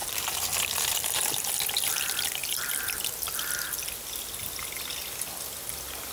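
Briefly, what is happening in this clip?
Liquid poured in a steady stream from a plastic measuring jug into a plastic bucket of circuit boards, splashing onto the boards and into the rising pool. The liquid is a homemade acid stripping solution for tin and nickel.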